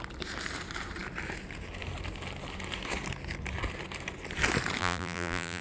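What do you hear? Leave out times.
Plastic wrapping crinkling and rustling as it is handled and unwrapped.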